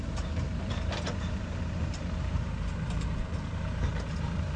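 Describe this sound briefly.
JCB 3DX backhoe loader's diesel engine working steadily as the backhoe digs soil, with a tractor's engine running close by. A few sharp knocks come through the engine noise.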